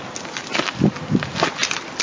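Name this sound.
footsteps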